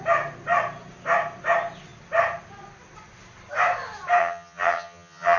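A dog barking repeatedly with short, sharp, high barks: a run of six quick barks, a pause of about a second, then four more.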